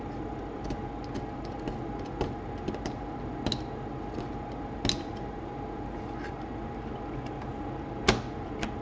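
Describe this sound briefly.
Scattered light clicks and taps of a laptop motherboard and its plastic casing parts being handled and pressed to make them fit.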